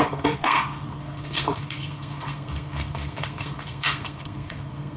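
A handful of sharp, scattered plastic clicks and snaps from push-in plastic retainer plugs being pried out of an EZGO RXV golf cart's rubber floor mat.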